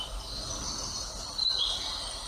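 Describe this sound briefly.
Woodland birdsong: several songbirds singing short, high phrases, many of them falling sweeps, one after another.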